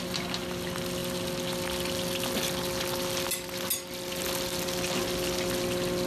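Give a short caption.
Fish frying in oil on a large flat iron tawa griddle: a steady sizzling hiss, with a few sharp clicks of metal tongs on the griddle. A steady low hum runs underneath.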